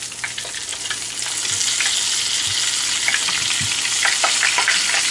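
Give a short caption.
Flour-coated chicken pieces frying in hot oil.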